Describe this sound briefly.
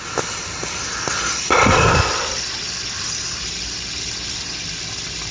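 Three sharp clicks in quick succession.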